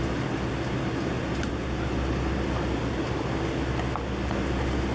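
A steady low hum runs underneath. Over it come a few light clicks and snaps as baseball trading cards are slid off the front of a stack, the sharpest about four seconds in.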